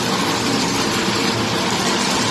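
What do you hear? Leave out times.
Shredded bamboo shoots frying in oil in a frying pan: a steady sizzle as they are stirred and tossed with a spatula.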